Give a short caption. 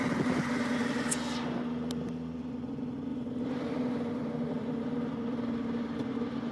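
Ferguson P99 race car's engine running at a steady pace close alongside, mixed with a moving car's own engine, road and wind noise.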